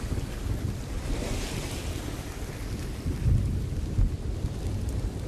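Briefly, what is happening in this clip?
Steady deep rumbling noise ambience.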